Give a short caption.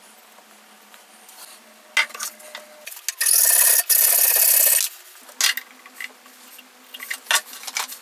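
A hacksaw blade rasping through and along a thin strip of softwood, in several bouts of strokes.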